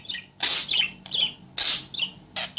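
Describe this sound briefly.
Budgerigar warbling and chattering: a continuous stream of rapid chirps and clicks.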